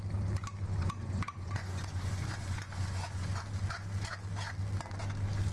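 A perforated steel spatula stirs yogurt into sizzling masala in a metal kadhai, with frequent scrapes and taps against the pan. The yogurt is being stirred constantly so that it does not split.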